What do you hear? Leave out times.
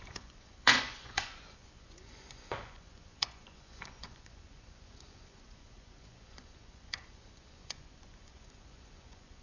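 Scattered light clicks and scrapes of a metal lock pick and tension wrench working the pins in the keyway of a brass Mila Evolution euro cylinder, at irregular intervals.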